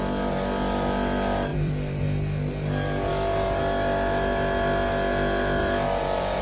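Electric bench polishing motor spinning a cloth buffing wheel, with a brass burner part held against it for final polishing. The steady hum changes tone several times as the piece is pressed on and moved, and dips slightly near the end when the piece comes off the wheel.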